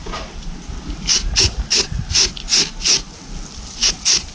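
Aerosol spray paint can hissing in a string of short bursts, about nine quick puffs with a brief pause near the middle: misting on a light tack coat of paint.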